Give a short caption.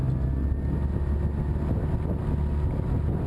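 Jon boat's outboard motor running steadily under throttle, pushing the boat along.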